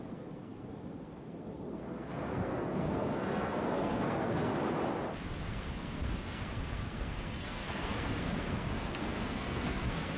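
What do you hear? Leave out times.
Ocean surf breaking and washing up the beach, with wind buffeting the microphone.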